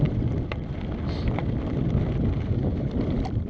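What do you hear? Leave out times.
Mountain bike descending a dirt and gravel singletrack: steady wind noise on the GoPro's microphone with the tyres rolling over loose dirt and stones, and frequent short clicks and rattles from the bike over the bumps.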